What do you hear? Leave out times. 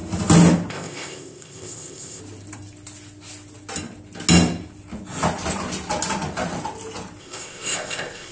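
Dishes and a stainless steel bowl knocking and clinking against each other and the steel sink during hand washing.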